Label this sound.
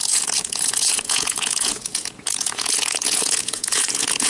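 card pack wrapper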